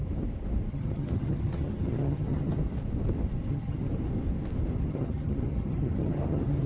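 Wind buffeting an action camera's microphone on a moving bicycle: a steady low rumble, with a few light clicks in the first half.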